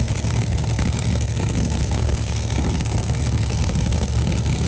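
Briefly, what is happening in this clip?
Big-block V8 drag car running steadily at the starting line, loud and low.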